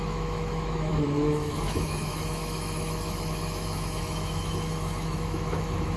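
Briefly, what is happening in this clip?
Rear-loader garbage truck running steadily while its hydraulic packer sweeps the hopper.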